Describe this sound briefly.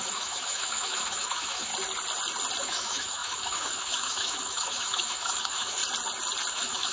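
Steady creek-side ambience: water trickling and flowing, with a constant high-pitched hiss above it.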